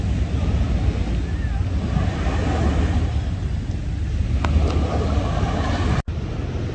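Wind rumbling on the microphone over small waves breaking and washing onto a sandy shore. The sound drops out for an instant about six seconds in.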